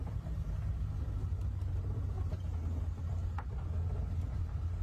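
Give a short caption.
Engine and road noise of a moving car, heard from inside it: a loud, steady low rumble.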